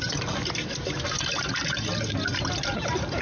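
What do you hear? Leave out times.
Light clinks and taps of a metal camping kettle and its lid being handled.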